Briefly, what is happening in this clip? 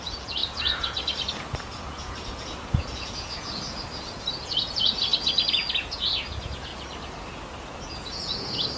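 Songbirds singing, with repeated short trilled and chirping phrases throughout.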